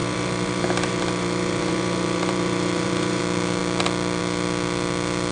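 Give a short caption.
Steady electrical mains hum.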